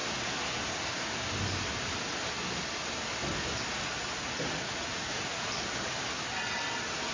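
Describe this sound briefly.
CNC oxy-fuel cutting torch hissing steadily as its oxygen jet cuts through steel plate.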